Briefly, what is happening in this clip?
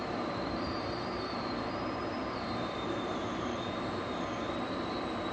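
Metal-cutting lathe running as the tool turns a fountain nozzle.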